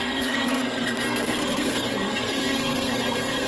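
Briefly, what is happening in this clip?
Sharp Healsio Juicepresso slow screw juicer running steadily as it presses peeled mandarin oranges: an even motor-and-gear hum, with a few sharp clicks along the way.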